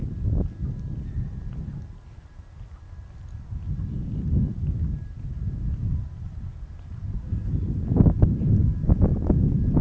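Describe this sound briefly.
Footsteps of a person walking on a paved pool deck, with a low rumble of wind or handling noise on the phone's microphone that swells and fades.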